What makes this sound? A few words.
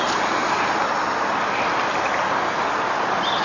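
ambient noise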